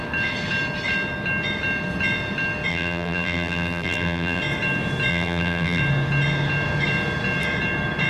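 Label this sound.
crossing bell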